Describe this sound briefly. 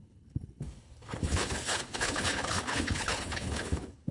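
Clicks, knocks and rubbing of the plastic parts of a CNY portable embroidery machine as it is handled by hand, the handwheel turned and the embroidery unit moved.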